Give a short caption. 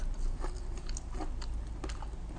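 Close-miked chewing and biting of fried snack balls: irregular small crunches and wet mouth clicks.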